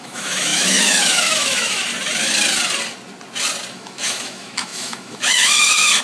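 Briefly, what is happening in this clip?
Remote control toy car's small electric motor whirring in three spells, its whine sliding up and down in pitch as it speeds up and slows down, with a few sharp clicks and knocks between runs.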